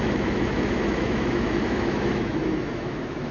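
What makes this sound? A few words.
tractor engine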